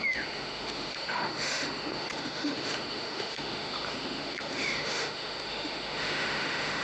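Steady high-pitched insect drone, with a few sharp mouth clicks and smacks as a man chews rice, and two brief falling bird chirps.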